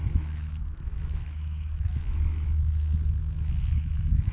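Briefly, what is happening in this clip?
Wind buffeting the microphone: a steady low rumble that swells and dips.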